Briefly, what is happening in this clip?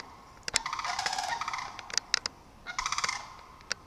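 Sandhill crane calls.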